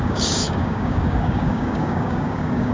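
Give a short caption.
Steady low rumble of a running motor vehicle.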